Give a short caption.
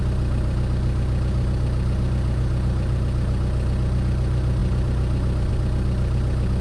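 A 4x4's engine idling.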